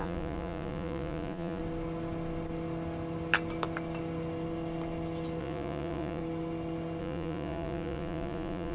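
Well service truck's engine running steadily, a constant hum with low rumble. Two sharp metallic clinks about three and a half seconds in.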